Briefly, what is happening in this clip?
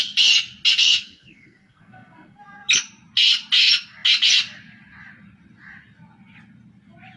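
Black francolins calling.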